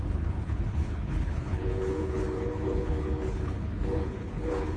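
Steam locomotive No. 111's whistle sounding one long blast and then two short ones, over the steady rumble of the moving train.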